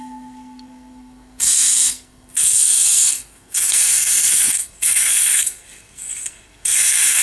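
Butane refill canister pressed onto a gas soldering iron's fill valve, hissing in about six short bursts as gas sprays out instead of filling: the nozzle isn't sealing, and an adapter is needed. A metallic ring fades out at the start.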